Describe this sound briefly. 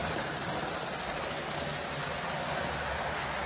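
O scale three-rail model trains running on tubular metal track.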